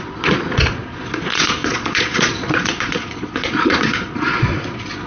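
Butter wrapper paper crinkling and rustling in the hands while soft butter is cut out of it in pieces, in short irregular crackles.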